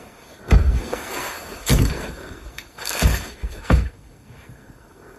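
Four dull thumps about a second apart, the third drawn out into a short scraping rustle.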